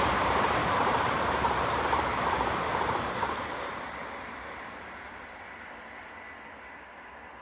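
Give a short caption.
Double GWR Class 387 Electrostar electric multiple unit passing.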